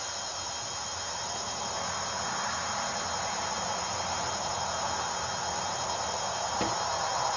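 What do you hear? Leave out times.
Crickets chirping in a steady, high-pitched chorus over a steady rushing hiss.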